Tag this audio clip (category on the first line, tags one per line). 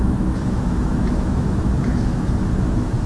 Soundscapes > Nature
sound-installation
raspberry-pi
modified-soundscape
nature
data-to-sound
weather-data
natural-soundscape
artistic-intervention
phenological-recording
alice-holt-forest
field-recording
soundscape
Dendrophone